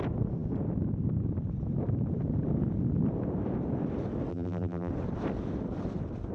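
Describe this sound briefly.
Wind rushing over a 360 camera's microphone as a skier glides downhill, with the hiss of skis sliding on packed snow, swelling and easing with each turn.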